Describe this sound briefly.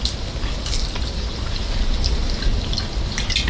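Close-up eating sounds: two people chewing and smacking on roast chicken torn apart by hand, with many small wet mouth clicks scattered through. A steady low rumble sits underneath.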